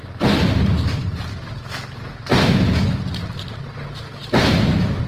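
Hino dump truck giving three sudden loud bursts of sound about two seconds apart, each fading away over a second or so.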